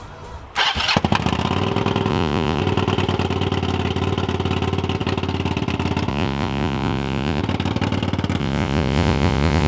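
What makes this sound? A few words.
motorcycle engine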